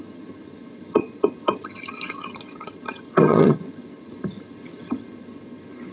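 A drinking glass of water being handled: three quick ringing glass clinks about a second in, a few fainter clinks, then a louder knock against the lectern about halfway through, followed by two light taps.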